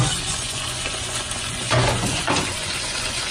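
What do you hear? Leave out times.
Swai fish fillets frying in a skillet, a steady sizzle, with a few sharp knocks of a pot and utensils on the stovetop.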